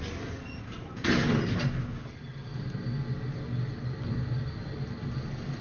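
Elevator's sliding door closing, meeting the frame with a sudden loud thump about a second in. A steady low hum from the elevator follows.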